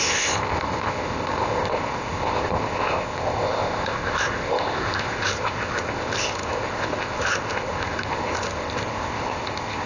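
Soft, scattered clicks and brief rustles of a fishing reel and rod being handled while a hooked fish is played in.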